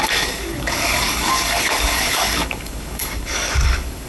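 Head of a stainless-steel iSi cream whipper being screwed onto its canister: faint scraping of the metal threads, then a short sharp click a little after three seconds.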